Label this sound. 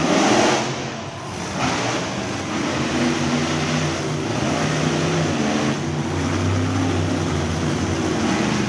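monster truck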